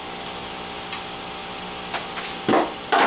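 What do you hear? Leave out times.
Hot glue gun and foam board being handled on a wooden table.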